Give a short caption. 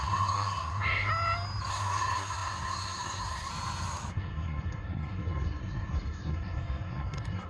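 Cordless drill running as it drives a screw into a wooden board, in short spells with pauses between, over a low steady rumble.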